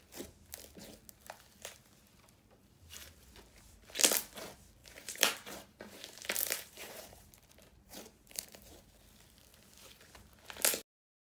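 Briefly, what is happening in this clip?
Neon green snow fizz slime, a crunchy slime, being squeezed, stretched and pressed by hand, crackling and crunching in irregular bursts with short lulls between.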